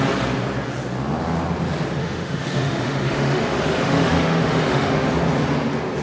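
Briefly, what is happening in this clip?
A pack of racing three-wheelers' two-stroke engines.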